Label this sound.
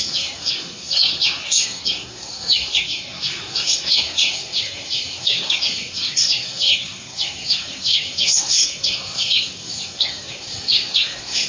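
animal calls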